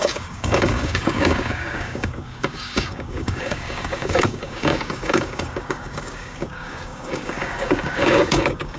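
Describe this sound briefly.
Irregular clicks, taps and light rattles of hard plastic interior trim and glove box parts being handled and fitted back into place.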